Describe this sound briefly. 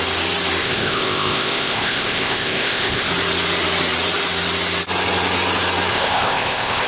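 Compact tractor's engine running steadily while its front-mounted rotary wire/bristle weed brush scrubs paving stones, a hiss over a steady engine hum.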